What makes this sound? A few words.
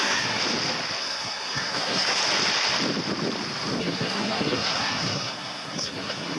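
wind and waves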